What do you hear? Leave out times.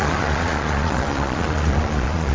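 Busy city street ambience: a steady low rumble of traffic under general urban noise.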